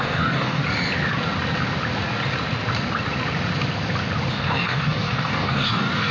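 Gentle, steady flow of creek water, with many short high chirps and ticks scattered through it.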